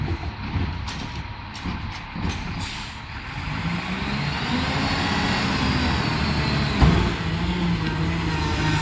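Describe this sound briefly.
Mack LEU613 garbage truck driving up and drawing closer, its diesel engine growing louder.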